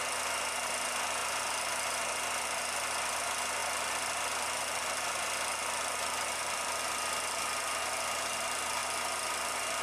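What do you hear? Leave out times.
16mm film projector running: a steady mechanical whir and hiss with a few fixed hums, unchanged throughout. This is the sound of the film being run, not of the train.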